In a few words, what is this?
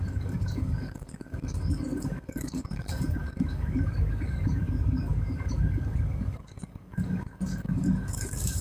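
vehicle engine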